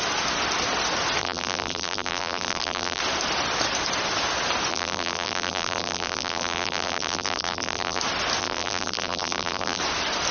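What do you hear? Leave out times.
Steady rain falling, an even wash of noise with scattered sharp ticks of individual drops.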